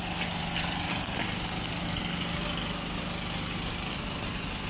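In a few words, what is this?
locomotive engine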